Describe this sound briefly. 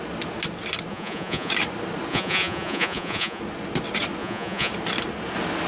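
Curved metal blade digging into stony, gravelly soil: an irregular run of sharp clinks and short scrapes as the blade hits stones.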